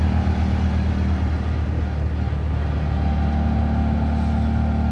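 Auto-rickshaw (tuk-tuk) engine running steadily while under way, over road and traffic noise. Its note shifts a little about two to three seconds in.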